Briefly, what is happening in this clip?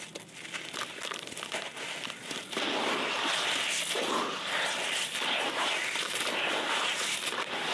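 Wet concrete chunks being crushed and crumbled by hand in muddy water: irregular gritty crunches and crackles with wet squelching.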